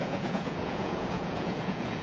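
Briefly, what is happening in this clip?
Steam-hauled passenger train rolling past, its coaches clattering steadily over the rails.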